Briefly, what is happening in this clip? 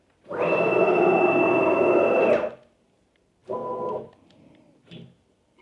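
CNC router gantry being jogged in short moves: the axis motors give a steady pitched whine that starts and stops abruptly with each move, at a different pitch from move to move.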